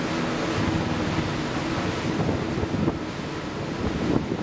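Wind buffeting the microphone over the rush of water between a moving ship's hull and a pilot boat running alongside. A steady engine hum fades out in the first half second.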